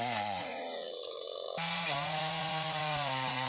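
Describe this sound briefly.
New West 628 two-stroke chainsaw running at high revs while bucking a sengon log. The engine note dips repeatedly as the chain bites into the wood and climbs again as the load comes off, with a few abrupt jumps in the sound.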